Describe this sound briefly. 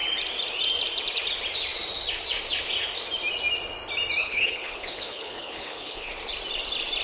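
Many small birds singing at once: a dense, continuous chorus of high chirps and quick trills, overlapping without pause.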